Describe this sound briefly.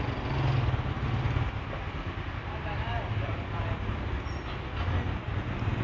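City outdoor ambience: a steady low rumble of distant traffic that swells and eases, with indistinct voices now and then.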